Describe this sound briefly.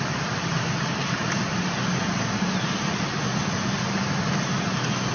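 Steady outdoor background noise: an even hiss over a low hum, with a few faint clicks.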